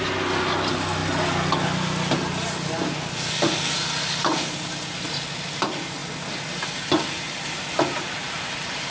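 Chicken masala sizzling in a hot iron wok while a metal ladle stirs and scrapes it. The ladle knocks sharply against the wok about seven times, every second or so.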